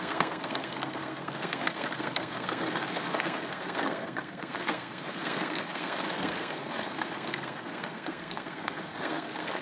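Downpour of rain falling steadily: a dense, even hiss with many small drop ticks scattered through it.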